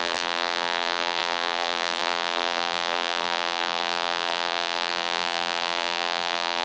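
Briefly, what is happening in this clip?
Rough sea waves breaking and washing onto a shingle beach, a steady rushing noise mixed with wind buffeting the microphone.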